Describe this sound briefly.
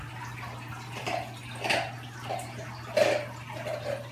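Aquarium water trickling and splashing in short, irregular gurgles, over a steady low hum.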